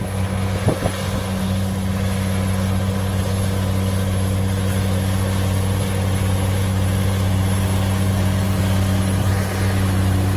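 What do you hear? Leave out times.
Large four-wheel-drive tractor's diesel engine working steadily under load as it tows a heavy disc chain harrow through stubble. It is a low, even drone that grows louder as the rig approaches.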